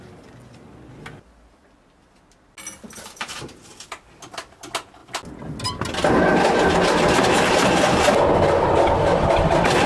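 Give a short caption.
Skoda RTO 706 bus's diesel engine being cranked over and over by its starter in long tries separated by short pauses. It makes a rhythmic chugging, with louder coughing stretches that push smoke from the exhaust, but it does not catch and run: a hard start on an old, neglected engine.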